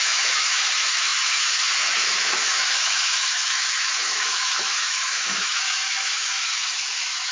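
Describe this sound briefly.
Hot grease sizzling steadily in a cast-iron skillet, bubbling after pork chops were pan-fried in it.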